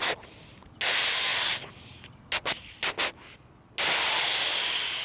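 A man imitating a moving train with his mouth and cupped fist: quick chuffing puffs alternating with long hissing blasts, two puffs at the start, a hiss about a second in, three more puffs, then a long hiss about four seconds in that slowly fades.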